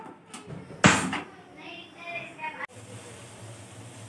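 A sharp knock with a short clatter about a second in, then, after a click near the end, a steady low sizzle as chopped onions begin to fry in oil in an aluminium pot.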